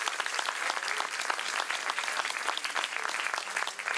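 Theatre audience applauding: many hands clapping together in a dense, steady patter.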